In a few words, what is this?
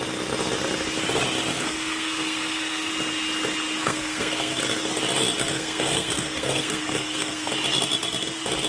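hand mixer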